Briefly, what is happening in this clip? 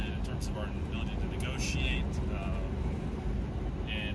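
Steady drone of road and engine noise inside a moving semi-truck's sleeper cab, with a man's voice talking over it.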